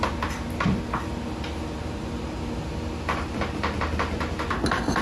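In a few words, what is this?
tapping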